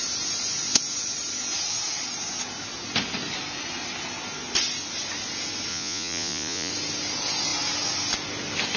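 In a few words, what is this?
sanding machine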